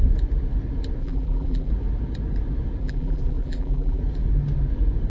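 Car cabin sound while driving: a steady low road and engine rumble. Over it runs the regular paired ticking of the turn-signal indicator, about one tick-tock every two thirds of a second.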